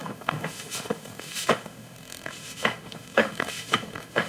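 Scattered light metal clicks and knocks as a Volvo M410 gearbox is handled and its shaft turned by hand. The shaft binds and will not spin freely.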